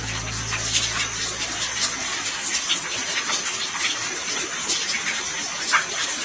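Water pouring from stone spouts into basins: a steady splashing rush with small splashes flicking through it.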